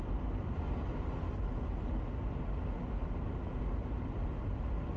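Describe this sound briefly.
Steady low rumble of a car being driven: road and engine noise with no breaks or changes.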